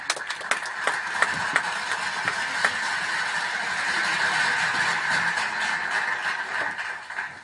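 A few separate hand claps that swell into a dense round of applause, which fades out near the end.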